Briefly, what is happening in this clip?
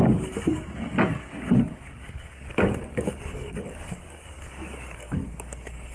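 Cut logs knocking and thudding onto a plywood trailer bed and against each other as they are loaded by hand: a series of separate wooden hits.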